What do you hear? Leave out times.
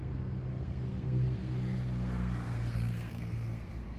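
Heavy bus engines and road traffic.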